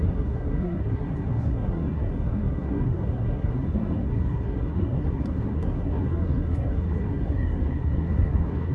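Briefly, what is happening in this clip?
Steady cabin drone of a jet airliner in flight, engine and airflow noise, with a faint steady whine over it.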